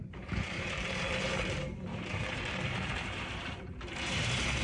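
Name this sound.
exercise machine chain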